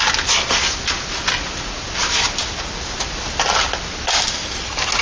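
Light rustling and small clicks from objects being handled, with one sharp click about four seconds in and a smaller one near the end.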